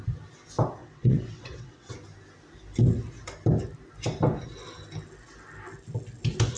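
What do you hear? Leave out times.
Wooden rolling pin rolling out tortilla dough on a granite countertop: a series of irregular knocks and bumps as the pin is pushed over the dough and set down.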